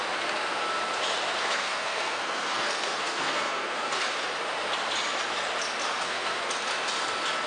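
Steady din of a running car assembly line: the overhead conveyor and plant machinery make a constant hiss with a faint high steady whine and scattered clicks and rattles.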